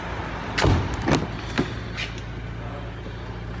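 A car door on a Mercedes-AMG GLC 43 shutting with a thump about a second in, followed by a few sharper clicks of a door handle and latch as the next door is opened.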